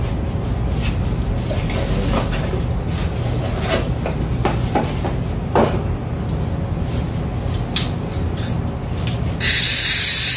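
A new Avet conventional fishing reel and its packaging being handled, with light rustles and clicks. About nine and a half seconds in, the reel's clicker ratchets loudly as the spool is turned: a fast, even rattle for about two seconds that stops abruptly.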